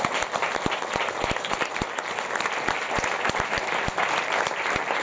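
Audience applauding: many hands clapping densely together.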